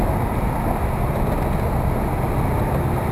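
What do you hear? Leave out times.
Steady low rumble of distant engines.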